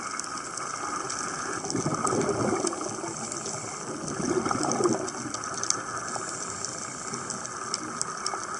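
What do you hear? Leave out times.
Underwater ambience on a scuba dive.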